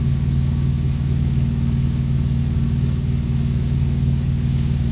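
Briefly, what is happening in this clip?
Steady low droning hum with several even tones, unchanging throughout; the hand adjustments on the rack make no distinct sound above it.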